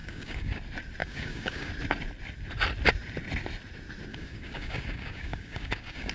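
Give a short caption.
Skis scraping and hissing over snow on a steep descent.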